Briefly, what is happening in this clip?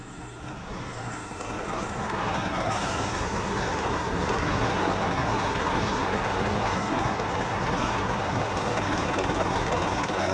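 Scania L113CRL bus's diesel engine heard from inside the saloon as the bus drives.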